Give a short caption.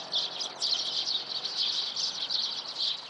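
A flock of Eurasian tree sparrows chirping.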